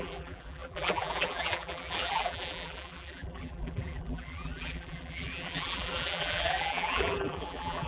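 Brushless electric motor and drivetrain of a Traxxas E-Revo RC monster truck whining as it drives on concrete, rising and falling in pitch with the throttle. It gets suddenly louder about half a second in and gives a long rising whine around five and a half to six and a half seconds in as the truck accelerates into a jump.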